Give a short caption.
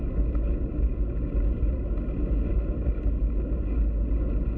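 Steady deep rumble of wind buffeting and tyre noise on a bicycle-mounted camera while riding over block paving.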